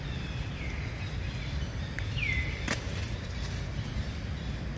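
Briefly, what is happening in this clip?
Forest ambience: a steady low background rumble with a few short, high chirps that slide downward in pitch.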